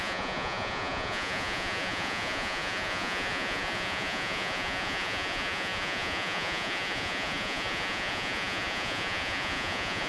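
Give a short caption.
A large waterfall on the Genesee River, a steady, unbroken rush of falling water.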